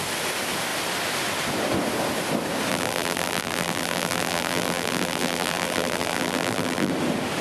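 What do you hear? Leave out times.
Heavy rain pouring and strong wind gusting through trees in a severe storm: a steady loud rushing hiss.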